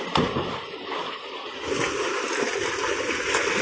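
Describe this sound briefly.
Water gushing from a tube well's outlet pipe into a brick bathing tank, with people splashing in it and several sudden splashes.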